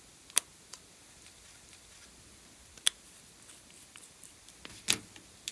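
A plastic lipstick tube and its cap being handled and closed: four sharp clicks, the loudest and fullest about five seconds in.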